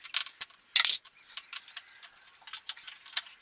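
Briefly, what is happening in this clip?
Fat bike being assembled by hand: many quick clicks, clinks and rattles of metal parts and tools being handled, with a frequent irregular rhythm and no steady machine sound.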